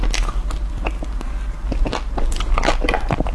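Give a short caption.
Close-miked biting and chewing of a coated ice cream bar, the crisp coating cracking in many irregular sharp crunches.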